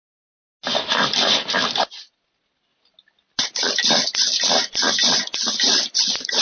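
Rasping scrapes of a cylinder rubbed back and forth over a wire-mesh grater coated in wet white rice paste, in quick repeated strokes. A burst of scraping stops after about a second, there is a pause of about a second and a half, then the strokes resume, several a second, and keep going.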